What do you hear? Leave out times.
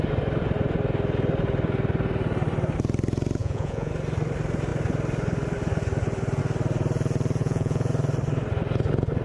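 Performance mini bike's small engine running hard under way, its pitch rising and falling repeatedly as the throttle is opened and closed.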